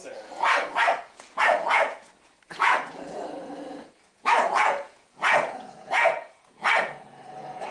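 Small fluffy dog barking, about ten sharp barks with several in quick pairs.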